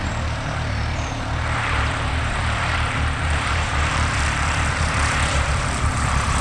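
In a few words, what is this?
propeller aircraft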